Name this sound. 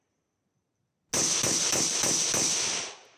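rifle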